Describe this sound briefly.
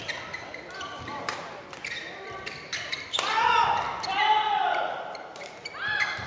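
A badminton rally.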